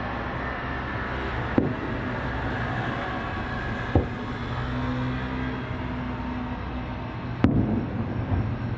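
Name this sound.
fireworks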